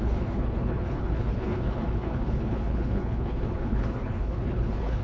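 Steady engine and tyre rumble of a car driving along a road, heard from inside its cabin.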